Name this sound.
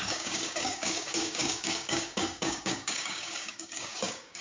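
whisk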